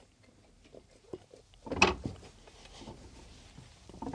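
Metal engine parts handled by hand while a Lambretta gearbox is assembled: small scattered clicks and scrapes, with one louder, short knock about two seconds in.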